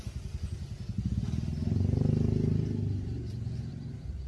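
Engine of a passing motor vehicle, swelling to a peak about one and a half seconds in and then fading.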